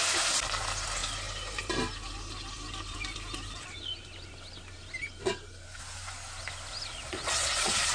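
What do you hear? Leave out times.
Sliced onions sizzling as they fry in oil in a metal pot, stirred and scraped with a wooden spatula, with scattered clicks of the spatula on the pot.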